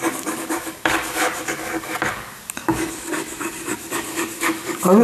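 Chalk scratching across a chalkboard as words are written, with a few sharp taps of the chalk against the board.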